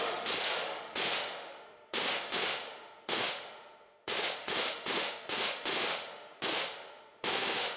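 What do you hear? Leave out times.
Bushmaster AR-15 rifle firing 5.56 rounds: some thirty sharp shots in quick, uneven succession, each trailing off in a long echo.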